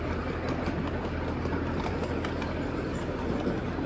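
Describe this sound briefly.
Small open-car train ride running steadily, heard from on board: a constant low hum and rumble with occasional faint clicks.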